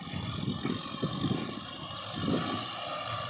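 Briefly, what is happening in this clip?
Kubota tractor's diesel engine running steadily under load while its rear rotary tiller churns through dry, clumpy soil.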